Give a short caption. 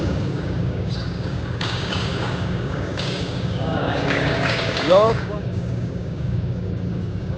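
Table tennis rally: light clicks of the ball off paddles and table over a steady low hall hum.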